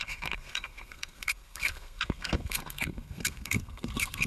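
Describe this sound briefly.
Handling noise on a body-worn camera.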